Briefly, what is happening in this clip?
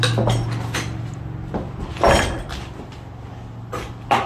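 A car passing outside.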